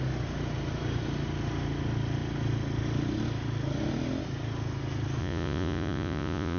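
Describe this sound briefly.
ATV (quad bike) engines running steadily while riding a dirt trail, with the pitch briefly rising and falling a few times as the throttle changes.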